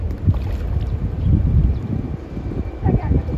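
Low, rumbling wind and water noise with a few soft knocks. Muffled, oddly pitched voices of passers-by, distorted by slow-motion playback, come in about three seconds in.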